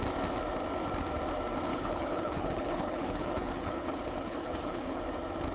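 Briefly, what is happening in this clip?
Inverted Rotax 582 two-stroke twin turning a wooden three-blade propeller, running steadily in flight, heard from inside the cockpit as a loud, even drone.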